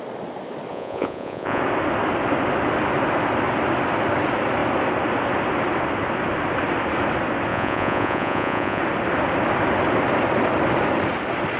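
Sea surf washing over a rocky shore: a steady rush of waves with wind on the microphone, which jumps abruptly louder about two seconds in and swells slightly near the end as a wave breaks against the rocks.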